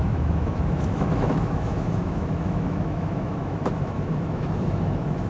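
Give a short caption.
Class C motorhome engine idling steadily, heard from the cab just after parking.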